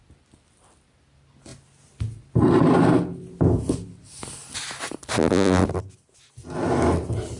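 A heavy stone being turned over and shifted on a wooden tabletop: four loud bursts of scraping and thumping, starting about two seconds in.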